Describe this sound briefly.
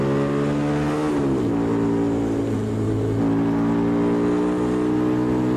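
Motorcycle engine under acceleration, its pitch climbing steadily as the revs build.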